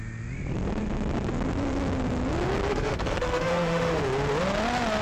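Realacc X210 racing quadcopter on a 4S battery: its brushless motors and propellers spin up to full loudness within the first second and lift off. A motor whine rises and falls in pitch with the throttle over a loud rush of propeller air.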